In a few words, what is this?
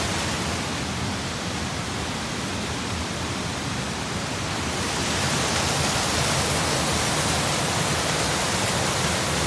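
stream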